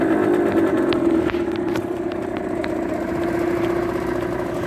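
Aprilia SR 50 Motard scooter's 50 cc engine idling steadily, with a few faint clicks in the first few seconds.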